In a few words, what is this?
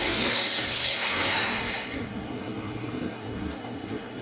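table saw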